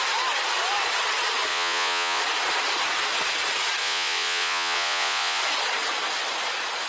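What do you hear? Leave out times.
Heavy hail and rain falling, a loud, steady hiss of hailstones and water.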